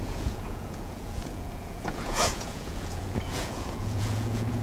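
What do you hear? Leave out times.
Ram pickup's Jasper-built 5.7 Hemi V8 heard from inside the cab while driving: a steady low engine drone under road noise.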